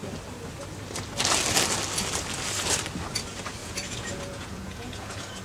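Hands pressing and rubbing wet clay into a wooden mould, with a burst of scraping hiss about one to two and a half seconds in and scattered light clicks.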